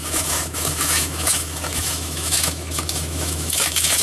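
Thin white foam packing wrap and a plastic bag being pulled open and handled, giving irregular crinkling rustles.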